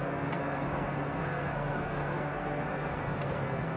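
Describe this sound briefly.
Car engine heard from inside the cabin over tyre and road noise.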